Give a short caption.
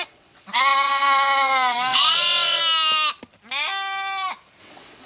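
Sheep bleating repeatedly.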